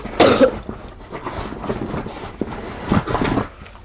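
A girl coughing: one loud cough about half a second in, and another around three seconds in.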